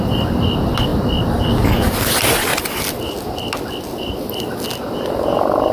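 A cricket chirping in a steady, rapid pulse of about four or five chirps a second over low background noise. A few faint sharp clicks come about a half, two and three and a half seconds in.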